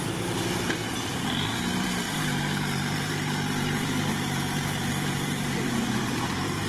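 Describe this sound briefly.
Engine of a heavily modified UAZ off-roader on huge mud tyres, working under load as it crawls through a deep mud pit.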